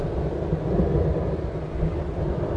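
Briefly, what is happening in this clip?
Gas burner under a smoker's firebox running with a steady low rush.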